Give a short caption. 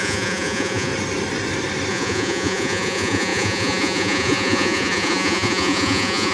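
Tracked rice combine harvester running and cutting rice: a steady engine and machinery clatter with a steady whine, growing louder as the machine draws near.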